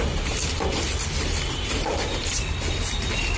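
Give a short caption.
Boots of a squad of cadets marching on a paved road, scattered sharp steps over a steady low rumble.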